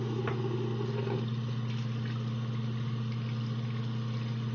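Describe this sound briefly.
Tap water running steadily into a sink as a makeup brush is rinsed under it, over a constant low hum.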